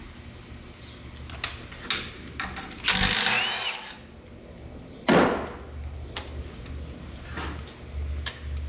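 Tool-and-metal clatter from stripping down a 12-valve Cummins diesel engine. Scattered clicks and knocks, a loud scraping burst about two and a half seconds in, and a sharp metal clank with a brief ringing note about five seconds in, over a steady low hum.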